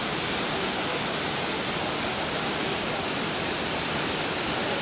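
Shiraito Falls: a main fall and a wide curtain of many thin streams pouring from a cliff into a pool, giving a steady, even rush of falling water.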